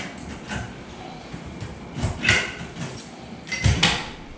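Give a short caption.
Key working an apartment door's lock and lever handle: a series of separate metallic clicks and clacks.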